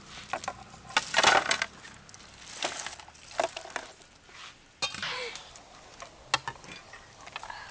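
Dishes and utensils clinking and knocking on a wooden table as food is served, a metal ladle among them, in a series of separate strikes with a louder clatter about a second in.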